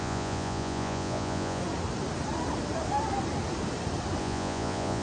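Waterfall tumbling down rock ledges into a plunge pool: a loud, steady rush of falling water.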